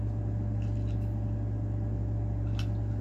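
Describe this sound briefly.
A steady low hum fills the room while a drink is sipped through a metal straw, with a few faint soft clicks.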